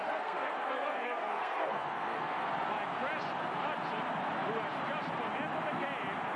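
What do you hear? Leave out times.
Large stadium crowd cheering and shouting, a steady dense wall of many voices with no single voice standing out.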